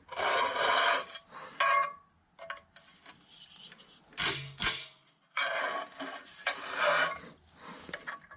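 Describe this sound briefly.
A ball-peen hammer tapping a steel punch to deepen punch marks in a steel plate.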